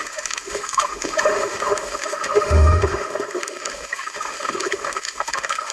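Water gurgling and sloshing around a submerged camera, heard underwater, with many small clicks and crackles and a loud low thump about two and a half seconds in.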